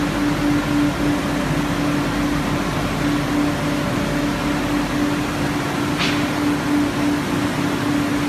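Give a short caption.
Conveyorised photo-etching machine running: a steady hum under an even hiss of machinery.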